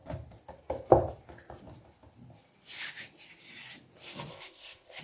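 Hands kneading and rubbing floury yeast dough in a plastic basin: soft, dry brushing strokes, about two a second, mostly in the second half.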